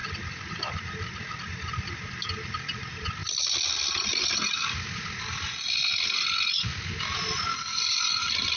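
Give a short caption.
A hand-held turning tool cutting a small wooden bowl blank spinning on a wood lathe: a scraping, rattling cut that comes in passes with short pauses between them.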